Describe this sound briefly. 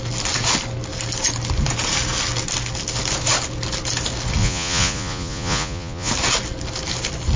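Bowman baseball card packs being handled by hand: foil wrappers crinkling and tearing, and cards rustling and flicking as they are sorted, in many short, irregular crackles. A faint steady hum runs underneath.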